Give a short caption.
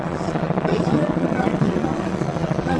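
Speech from the rally, deliberately distorted so the words can't be made out, over a steady low hum with a rapid choppy flutter.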